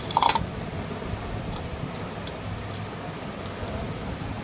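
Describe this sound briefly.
Wire ends and fittings at the neck of an electric fan's motor being handled by hand.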